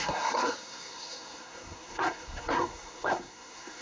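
Kitchen clatter: a short scraping stir in a pot of simmering sauce, then three sharp knocks of cookware about half a second apart.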